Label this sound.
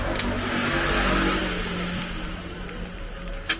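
vehicle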